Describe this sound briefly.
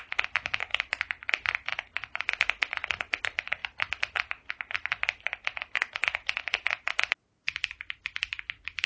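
Continuous typing on a Meletrix Zoom75 mechanical keyboard built with a polycarbonate plate, plate foam, and stock KTT Waverider switches and stabilisers.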